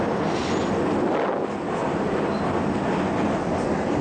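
R-68 subway train running on the tracks across a steel bridge, heard from inside the front car: steady, loud noise of wheels on rail and the moving car.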